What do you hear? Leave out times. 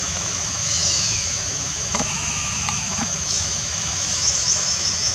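Steady high-pitched buzzing of insects.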